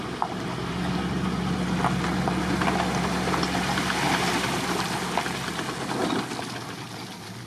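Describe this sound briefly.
A vehicle engine running.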